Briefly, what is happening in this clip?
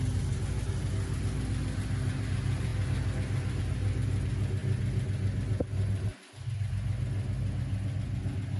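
1970 Dodge Coronet Super Bee tribute's engine idling steadily, with a deep exhaust note. Late on.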